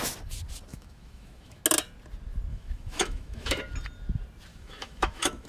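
Scattered clicks, knocks and rattles of a hand taking hold of a go-kart engine's recoil pull-start handle to start it, with one sharper knock about two seconds in; the engine is not running.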